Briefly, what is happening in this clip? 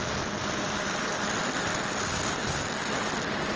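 Radio-controlled model Twin Otter's two motors and propellers running through take-off and climb, heard from a camera on the airframe: a steady motor whine over heavy rushing wind and propeller noise.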